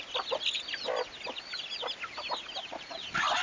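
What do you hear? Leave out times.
Chickens clucking, with dense high-pitched chirping running throughout and lower calls mixed in. The sound drops out briefly a few times.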